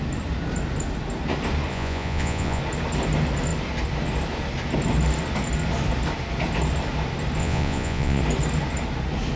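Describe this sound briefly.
Diesel railcar running steadily along single track, heard from the cab: a continuous low engine and running rumble with occasional clicks of the wheels over rail joints.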